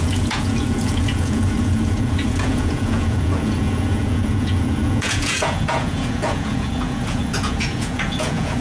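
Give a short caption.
Restaurant kitchen at work: scattered clinks and knocks of dishes, pans and utensils over a steady low hum.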